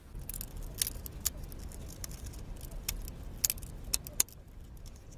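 Scattered light clicks and ticks of a copper wire and small screwdriver being handled against a plastic switch board's terminals as a short wire is bent and fitted to a switch terminal.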